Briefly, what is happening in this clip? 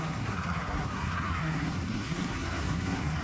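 HH-60 Pave Hawk helicopter hovering low overhead.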